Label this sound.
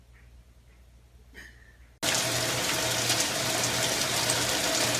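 rain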